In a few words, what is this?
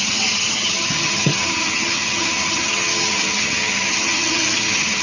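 power tool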